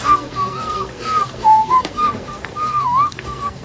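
A man whistling a tune: a string of short, clear notes with small slides up and down in pitch.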